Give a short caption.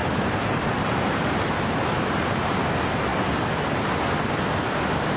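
A fast mountain river rushing over rapids: a steady, unbroken rush of white water.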